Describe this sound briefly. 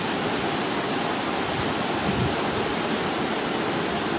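Wind blowing on the microphone: a steady rushing hiss.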